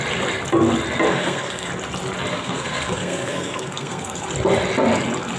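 Masala gravy simmering in a nonstick wok with a steady soft sizzle, while a wooden spatula stirs the cauliflower; short knocks come in two pairs, about half a second in and again about four and a half seconds in.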